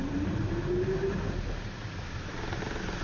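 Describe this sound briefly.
Bus engine running with a steady low rumble.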